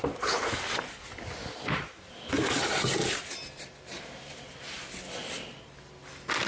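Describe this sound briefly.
Unboxing handling noise: light paper and cardboard rustles and taps.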